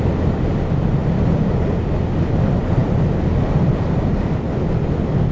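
Motorcycle riding at steady cruising speed: an even engine drone with wind buffeting on the rider's camera microphone.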